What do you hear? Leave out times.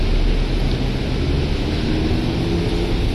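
Steady city street noise with road traffic, heavy in the low end.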